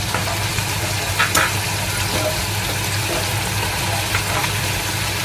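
Paneer cubes shallow-frying in oil in an iron kadhai: a steady sizzle, with a faint tick about a second in.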